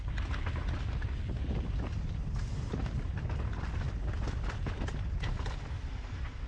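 Wind buffeting an action camera's microphone over the rumble of knobby mountain-bike tyres on a dirt singletrack descent, with frequent sharp clicks and rattles from the bike.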